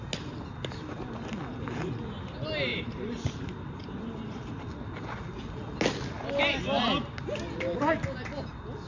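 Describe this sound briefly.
Sharp cracks of a baseball in play on a field.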